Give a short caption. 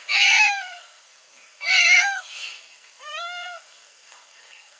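Domestic cat meowing over and over: a string of short meows that rise and fall in pitch, with brief pauses between them.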